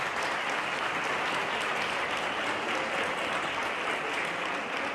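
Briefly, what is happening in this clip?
Theatre audience applauding.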